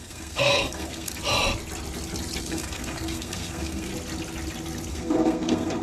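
Kitchen wall tap running, its stream of water splashing steadily into the sink. Two short louder sounds come about a second apart early on. Near the end the handle is turned and the flow thins to drips.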